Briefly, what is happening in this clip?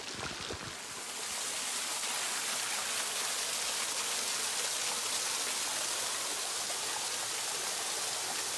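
Water pouring and dripping down a moss-covered travertine waterfall.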